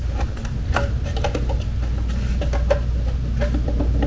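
Light clicks and taps of the plastic air-oil separator cover being handled and lined up on the engine by hand, the clicks coming more often near the end, over a steady low hum.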